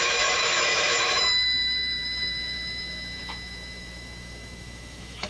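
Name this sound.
telephone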